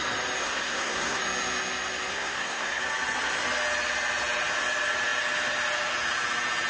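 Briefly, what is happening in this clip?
Angle grinder with a thin cut-off disc cutting through a steel circular saw blade: a loud, steady grinding that starts abruptly.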